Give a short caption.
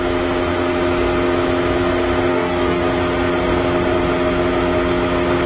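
Small electric fan running: a steady hum with a few fixed tones over an airy hiss.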